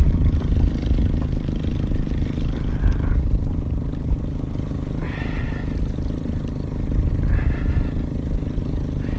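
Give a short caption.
Boat motor running steadily at trolling speed, a low even hum.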